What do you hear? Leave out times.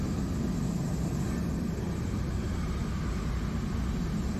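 CSX freight train's hopper cars rolling past close by: a steady, loud rumble of steel wheels on the rails.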